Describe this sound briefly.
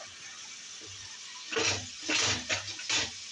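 Kitchen tap running into a stainless-steel sink while dishes are washed by hand, with repeated clinks and clatters of dishes and cutlery over the steady water.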